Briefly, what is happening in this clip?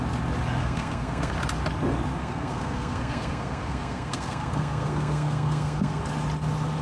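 Steady low hum of a vehicle idling, heard from inside the cabin.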